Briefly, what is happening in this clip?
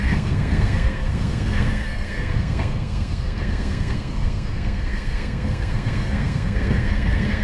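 Wind buffeting the microphone over water rushing under a kiteboard while riding.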